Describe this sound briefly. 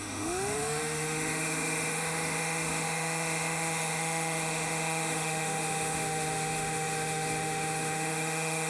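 Handheld petrol earth auger's small engine running at high revs as the auger drills into the ground.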